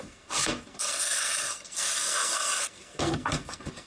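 Aerosol can of silicone spray hissing in two short bursts over about two seconds, lubricating a plastic KG drain-pipe joint so the pipe slides into its fitting. A sharp click comes just before the spray, and a few knocks of the plastic pipe follow near the end.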